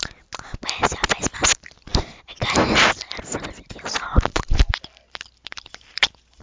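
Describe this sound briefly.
ASMR mouth sounds close to the microphone: a quick, irregular run of wet clicks and smacks with short scraping noises between them.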